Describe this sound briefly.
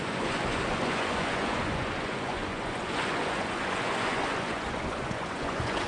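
Sea surf: small waves washing in and draining over shallow water on a sandy beach.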